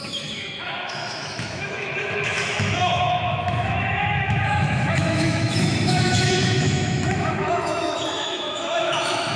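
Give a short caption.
Indoor basketball game: the ball bouncing on the wooden court and players' voices calling out, echoing in the gym.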